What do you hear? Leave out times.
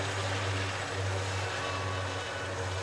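Aerospatiale AS332L1 Super Puma's twin Turbomeca Makila turboshafts shutting down on the ground: the turbine whine glides steadily down in pitch and the whole sound fades away as the main and tail rotors slow. The rotor's low beat weakens along with it.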